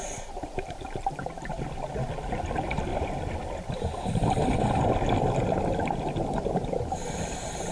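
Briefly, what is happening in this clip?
Scuba diver breathing through a regulator underwater.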